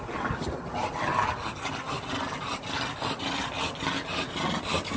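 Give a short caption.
Skateboard wheels rolling steadily over rough asphalt.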